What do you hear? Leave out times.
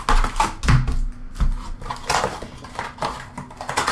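Shrink wrap crinkling and cardboard rustling as a sealed hockey card hobby box is unwrapped and opened, and its foil packs are taken out and set down on the counter, in irregular rustles and short clicks.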